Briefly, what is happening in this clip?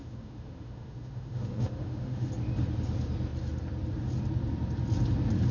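Fingers mixing and squishing rice with fish curry on a plastic plate, with a few small clicks.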